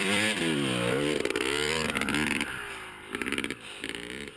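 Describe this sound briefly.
A small dirt bike engine revving close by, its pitch rising and falling again and again.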